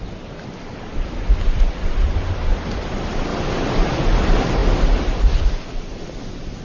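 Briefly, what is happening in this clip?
Ocean-surf sound clip: waves washing in.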